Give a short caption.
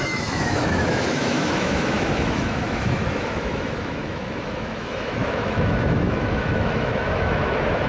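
Twin-engine jet airliner on low approach.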